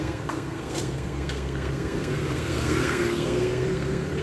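Street traffic: a motor vehicle's engine passing by over a steady traffic rumble, growing louder about three seconds in.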